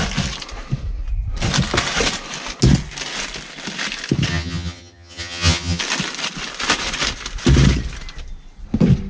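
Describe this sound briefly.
A plastic bag rustling and crinkling in several long bursts as it is handled.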